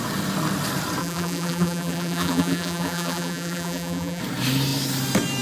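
Low, steady hum of a car engine idling and creeping forward in heavy traffic, heard from inside the cabin, with a single sharp click near the end.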